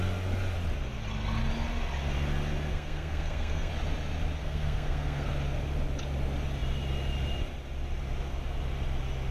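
Motorcycle engine running under way, with wind noise over it. The revs dip briefly about half a second in, then pick up again and hold steady.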